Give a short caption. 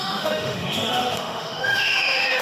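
Badminton rally on a hardwood gym court: several sharp racket hits on the shuttlecock and short, high squeaks of sneakers on the floor, echoing in a large hall.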